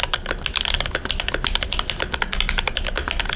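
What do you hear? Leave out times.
Fast continuous typing on a Glorious GMMK Pro mechanical keyboard with lubed, filmed Gateron Black Ink V2 linear switches and ABS Cherry-profile keycaps: a dense stream of keystrokes.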